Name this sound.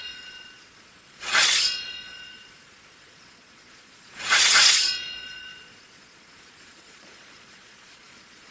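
sword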